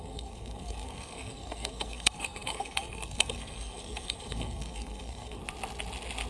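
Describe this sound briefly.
Bicycle riding noise heard from a camera on the bike: a steady low rumble of wind and tyres on the paved street, with scattered small clicks and rattles.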